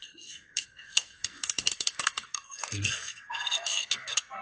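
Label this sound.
spatula in glass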